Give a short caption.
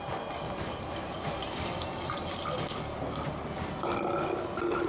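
Flan custard of milk and eggs poured from a steel pot through a fine mesh strainer into a glass jug, the stream splashing into the liquid gathering in the jug.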